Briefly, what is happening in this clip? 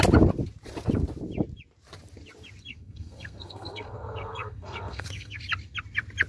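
A flock of chickens clucking, with many short calls overlapping. A few loud, sudden noises stand out.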